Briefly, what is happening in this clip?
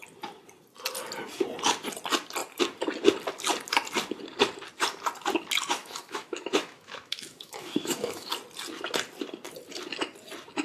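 Close-miked eating: a steady run of crunching bites and chewing, irregular and dense.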